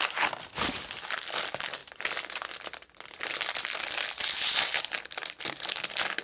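Crinkling and crackling of a foil pouch being pulled open by hand, with a short pause about three seconds in.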